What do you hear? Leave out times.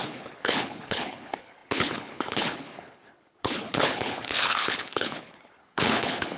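Fireworks finale.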